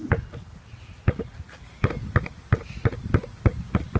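Basketball dribbled on concrete: about ten sharp bounces, a second apart at first, then quickening to about three a second, each with a short ring.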